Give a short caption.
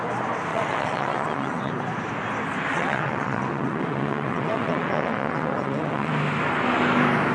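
Street traffic.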